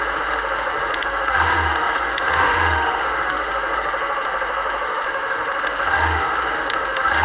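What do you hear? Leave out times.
Motorcycle engine idling while stopped in a heavy downpour, under a steady hiss of rain.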